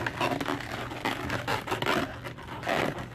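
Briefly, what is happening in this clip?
Inflated latex twisting balloons rubbing and squeaking against each other and against the hands as a 160 balloon is knotted onto twisted 260 balloons: a dense, irregular run of scratchy rubs and squeaks.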